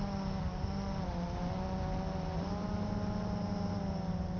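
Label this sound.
drone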